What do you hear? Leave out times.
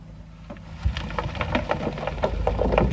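Heavy diesel machinery running while a mass of loose rock tumbles and rattles down.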